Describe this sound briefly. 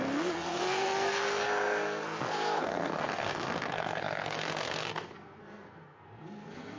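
A naturally aspirated LS7 V8 drift car revving hard and falling back over and over as it slides, with continuous tyre screech, in two loud passes. Two sharp exhaust pops stand out in the quieter stretch between them.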